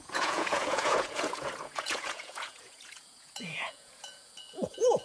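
Splashing and sloshing in shallow water for a second or so, beginning about half a second in. Near the end, a few short voice-like calls, each rising and falling in pitch.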